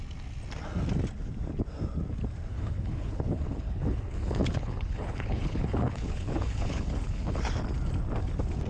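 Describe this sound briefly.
Wind buffeting the microphone of a camera on a bicycle riding over gravel, with the rumble and rattle of tyres and bike on the rough track underneath.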